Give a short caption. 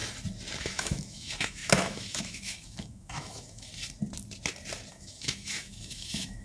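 Hands squeezing and crushing clumps of powdery baking soda: a run of irregular crisp crunching and snapping over a soft powdery hiss.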